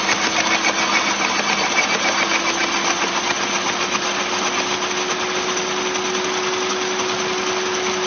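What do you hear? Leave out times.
Electric roller-type garden shredder (Parkside PWH 2800 B2) running continuously, with a steady motor hum over a dense rattle.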